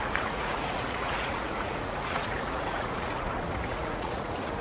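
Woodland ambience: a steady outdoor background hiss, with a few faint, high bird chirps a little past the middle.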